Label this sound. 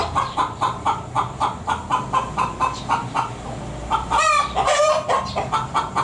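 chicken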